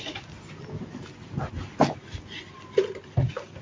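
Soft scattered knocks and thuds with a few short creaks from a person walking onto a carpet and handling a wooden object; the loudest thuds come about two and about three and a half seconds in.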